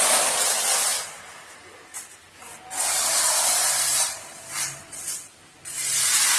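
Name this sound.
trowel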